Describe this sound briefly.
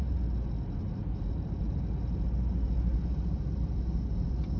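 Inside a car's cabin while driving on snowy roads: steady low engine and tyre rumble.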